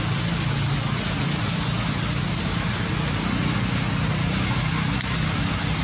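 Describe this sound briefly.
Steady outdoor background rumble with an even high hiss and a few faint ticks; no monkey calls.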